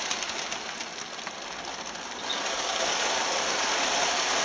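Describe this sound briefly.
Vintage Marx toy electric trains running on tinplate track: a steady whirring of the motors and rattling of the wheels.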